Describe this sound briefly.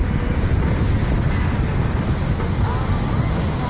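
Steady airflow of paraglider flight buffeting the action camera's microphone: a loud, continuous low rumble.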